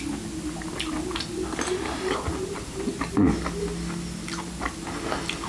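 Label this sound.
chewing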